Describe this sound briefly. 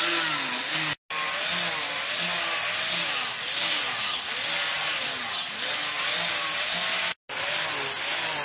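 Electric angle grinder with a sanding disc running against a wooden axe handle, its motor pitch wavering as it is pressed into the wood, with two brief breaks.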